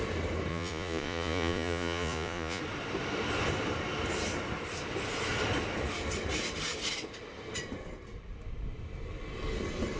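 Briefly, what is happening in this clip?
A High Capacity Metro Train (electric multiple unit) approaches with a steady high whine.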